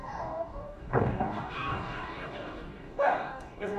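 Stage actors' voices in a live theatre recording, with loud exclamations about a second in and again past three seconds.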